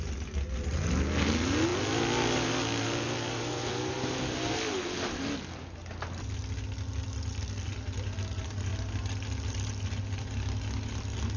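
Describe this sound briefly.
Mud-drag 4x4 truck's engine revving hard on a run down the mud pit.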